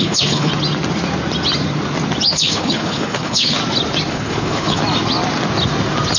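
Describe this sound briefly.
Birds chirping.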